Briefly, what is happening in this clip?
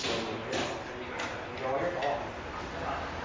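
Indistinct voices talking in a room.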